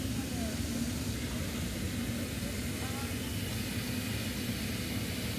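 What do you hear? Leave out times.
Steady low drone of a moored warship's machinery and ventilation, with a faint murmur of voices under it.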